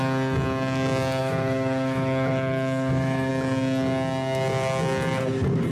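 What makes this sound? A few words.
ship horn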